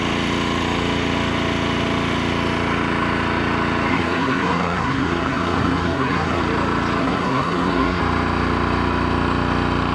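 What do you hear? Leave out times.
Passenger motorboat's engine running steadily while the boat is underway.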